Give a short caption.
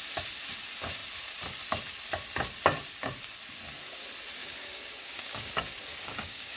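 Chopped bacon and green onion sizzling in a hot non-stick wok while a spatula stirs and scrapes them, with frequent light knocks of the spatula against the pan.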